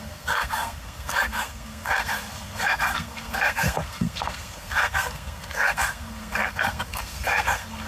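Kitchen knife sawing through beef innards on a wooden cutting board: a short rasping stroke about every three-quarters of a second.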